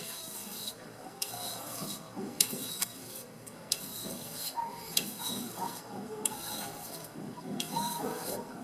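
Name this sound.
whetstone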